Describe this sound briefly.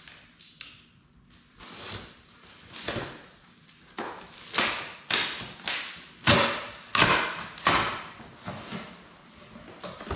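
A cardboard parts box being torn open, with cardboard scraping and flaps knocking in a run of short bursts.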